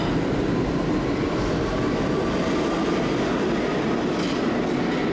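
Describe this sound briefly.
A New York City subway train pulling out and speeding up.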